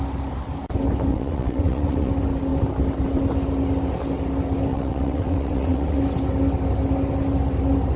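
A tour boat's engine running steadily, a constant droning hum over low rumble. It dips briefly about half a second in and comes back louder.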